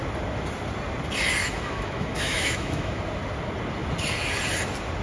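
Steady background noise of a busy airport terminal hall, with three short hissing rustles over it.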